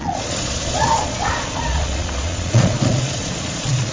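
Water running steadily from a kitchen tap, starting abruptly a moment in, with a single click near the end.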